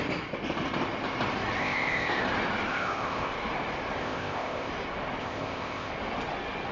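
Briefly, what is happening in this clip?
Electric trains at a station.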